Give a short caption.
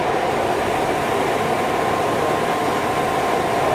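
TIG welding arc burning steadily on a 6-inch stainless steel pipe as the cup is walked along the joint: an even hiss with a thin steady whine through it, over steady workshop background noise.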